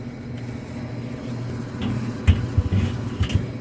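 A steady low hum, then several short knocks and low thumps in the second half as the lid of a Weber Smokey Mountain smoker is handled and set back on.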